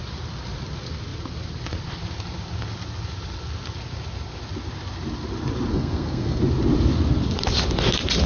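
Heavy rain pouring down, a steady noise that grows louder about five and a half seconds in, with sharp taps and splashes near the end as drops hit the concrete close by.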